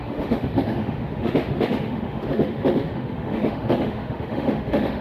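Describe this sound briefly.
LHB passenger coach running at speed, heard from its open doorway: a steady rumble of wheels on rail with a rhythmic clickety-clack of knocks, the beat of a wheel with a flat spot.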